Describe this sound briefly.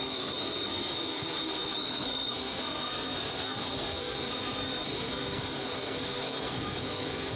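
Bangkok MRT Blue Line electric metro train pulling into an elevated station.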